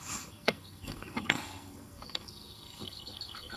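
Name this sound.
nesting box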